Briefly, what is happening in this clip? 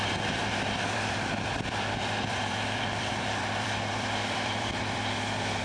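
Combine harvester working through a crop of oilseed rape: its engine and threshing machinery run as a loud, steady drone with a strong low hum.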